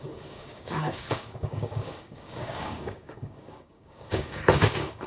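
Cardboard shipping box being handled and worked open by hand: irregular scraping, scratching and rustling of cardboard, with a louder burst of handling noise about four and a half seconds in.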